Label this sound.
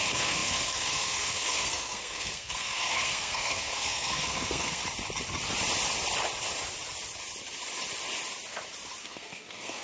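skis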